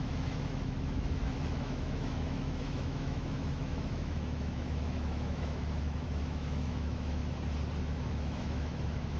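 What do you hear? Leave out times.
Orange-flag Chao Phraya Express river boat under way: its engine drones steadily beneath the rush of water and wind.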